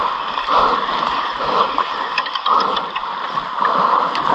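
Fishing reel being cranked to wind in a hooked snapper, a rough whirring that surges about once a second, with the fish splashing through the shallows and a few small clicks a little past the middle.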